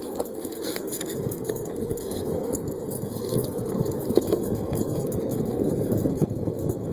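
Skateboard wheels rolling over asphalt: a steady gritty rumble that grows fuller and louder about a second in, with light clicks scattered over it.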